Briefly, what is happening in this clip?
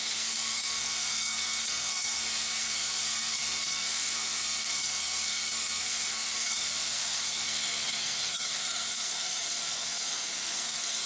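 Heretic 2x72 belt grinder running free with its abrasive belt at 7,000 surface feet per minute, no blank on it: a loud, even rush of belt noise with a constant hum and whine from the VFD-driven motor underneath.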